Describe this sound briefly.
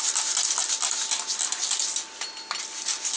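Soapy water squirted from a bottle onto a dirt-bike tire bead and rim in many quick short spritzes.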